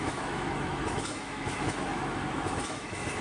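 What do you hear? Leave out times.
Automatic rotary bottle capping machine running.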